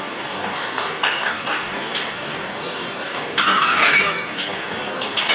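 Kitchen clatter: clicks and knocks of a steel mixer-grinder jar and its lid being handled, with knife taps on a wooden chopping board, louder about three and a half seconds in and again near the end.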